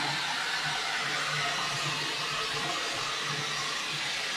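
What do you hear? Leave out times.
Steady rushing hiss of water flowing through a venturi chemical-mixing injector into a plastic drum.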